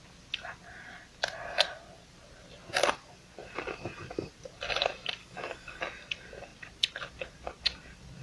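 Chewing and crunching of Takis rolled tortilla chips close to the microphone: irregular crunches, with a louder bite about two and a half seconds in.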